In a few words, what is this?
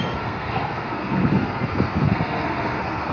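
tow truck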